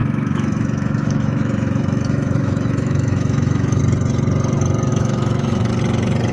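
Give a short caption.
Engine of a motorized outrigger boat running steadily at an even speed.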